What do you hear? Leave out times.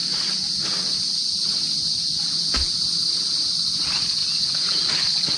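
Steady, high-pitched chorus of forest insects, an even pulsing buzz.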